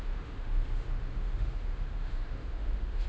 lockerer kanaldeckel auf dem fussgänger trottoir, verkehrslärm, gesprächfetzen und schritte, nachmittags mit böigen winden
soundmap nrw: social ambiences/ listen to the people - in & outdoor nearfield recordings